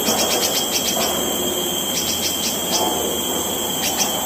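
Steady, high-pitched drone of forest insects, several tones at once, with quick runs of short high chirps in the first second, around two seconds in and again near the end.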